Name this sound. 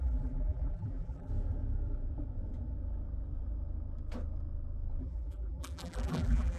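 minibus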